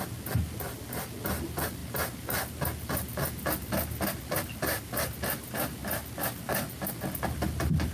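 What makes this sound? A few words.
paintbrush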